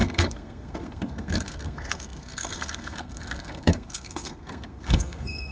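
A bunch of keys jangling, with sharp clicks and knocks as a key works a doorknob lock and the door is pulled open. Near the end there is a brief high squeak as the door opens.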